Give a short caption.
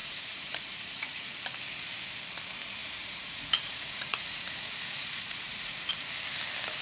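Frying pan of hot olive oil giving a few light ticks and pops.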